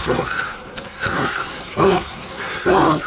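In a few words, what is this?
raven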